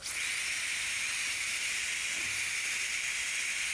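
High-speed dental drill starting abruptly and running steadily with a hissing whine.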